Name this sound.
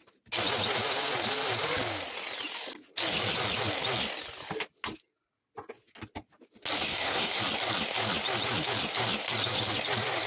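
sander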